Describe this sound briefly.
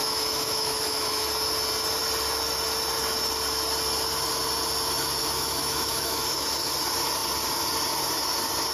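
Hand-held rotary polisher with a foam pad buffing the clear coat on a painted motorcycle fuel tank: a steady whine over a hiss.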